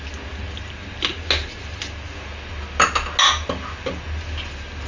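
Kitchen handling sounds: a plastic vinegar bottle and a ceramic salad bowl give a few sharp clicks and knocks, the loudest about three and a half seconds in.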